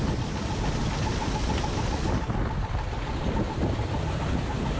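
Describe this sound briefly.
Massey Ferguson 86 combine harvester running at work, its engine and threshing machinery making a loud, steady mechanical din heard from the driver's seat.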